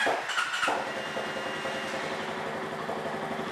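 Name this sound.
motorcycle engine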